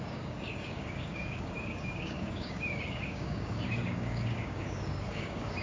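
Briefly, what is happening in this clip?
House sparrows chirping, many short chirps in a busy, continuous chatter, over a steady low background noise.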